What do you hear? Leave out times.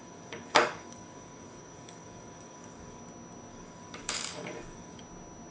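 Small metal parts knocking and clinking as they are handled and set down on a tabletop.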